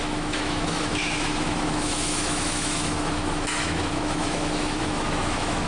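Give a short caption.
Steady running of crab-processing machinery, a loud even noise with a constant low hum.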